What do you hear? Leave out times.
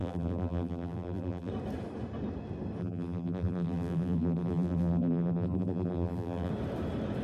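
A streetcar running along its track: a continuous rumble of steel wheels on the rails.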